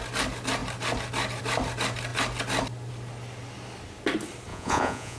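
Vegetables being grated on a stainless steel box grater into a glass bowl, with quick rasping strokes at about four or five a second. The strokes pause briefly midway, two single louder scrapes follow, and the rapid strokes start again near the end.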